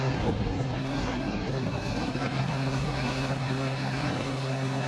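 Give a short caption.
A steady, low machine hum with wind buffeting the microphone.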